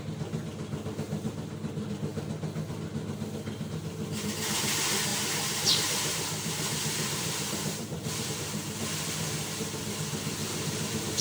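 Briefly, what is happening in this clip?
Steady low mechanical hum from a running motor.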